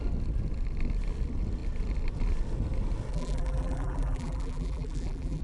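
Wind buffeting the microphone of a bicycle-mounted camera while riding: a dense, unpitched low rumble. It swells a little around the middle as a van passes.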